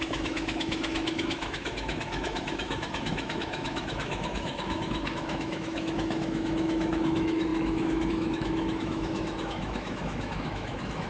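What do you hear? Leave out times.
Center-filled snack extrusion production line running.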